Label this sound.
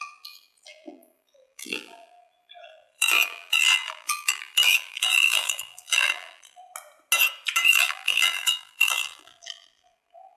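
cutlery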